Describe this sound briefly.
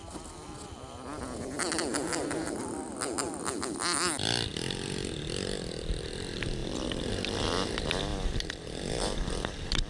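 Yamaha Serow 250's air-cooled single-cylinder four-stroke engine running on a dirt trail ride, its revs rising and falling with the throttle.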